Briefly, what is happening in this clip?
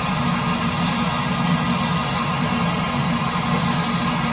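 Steady machine hum with a hiss and a thin high whine above it, unchanging throughout.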